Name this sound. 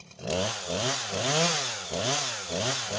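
chainsaw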